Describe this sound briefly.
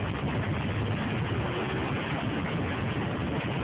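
Steady wind rushing over the microphone of a camera riding on a 2002 Suzuki TL1000R, with the bike's V-twin engine running underneath at cruising speed.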